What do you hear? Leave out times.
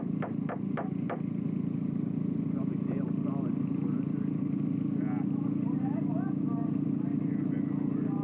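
A hammer tapping a nail through bottle-cap washers into a wooden board.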